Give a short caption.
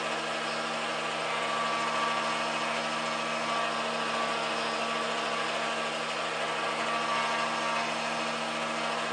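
Motor-driven MDF rose engine lathe running steadily through a cut, a continuous machine hum with several steady tones.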